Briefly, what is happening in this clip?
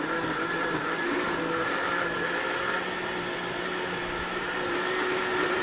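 Countertop blender running, blending frozen orange juice concentrate with water, banana and yogurt into a popsicle mix.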